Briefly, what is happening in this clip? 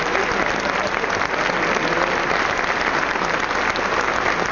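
Audience applauding steadily after an orchestral piece.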